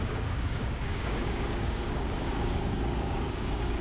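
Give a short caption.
Honda Super Cub C125's single-cylinder engine and exhaust running while riding along, its pitch shifting with speed, under a steady low rumble of wind and road noise.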